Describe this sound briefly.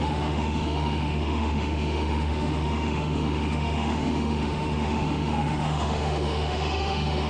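Cessna 172's piston engine and propeller running steadily at cruise, heard loud inside the cabin, with a constant hum under a layer of airflow hiss.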